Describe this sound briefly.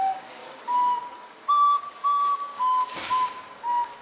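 A simple, slow tune played on a recorder, one clear note at a time.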